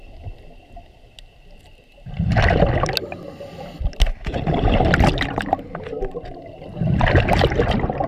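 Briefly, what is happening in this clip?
Underwater water noise picked up through a camera housing.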